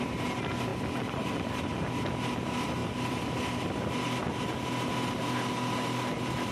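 Speedboat under way at speed, heard from inside its covered cabin: a steady engine drone over the rush of water and wind.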